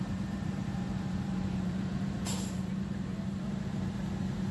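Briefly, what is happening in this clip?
A race car engine idling steadily with a low, even drone.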